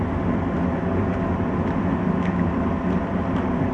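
Steady low room hum and hiss, with a few faint light clicks from the dolls and camera being handled.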